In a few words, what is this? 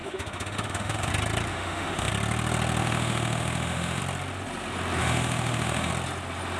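tractor engine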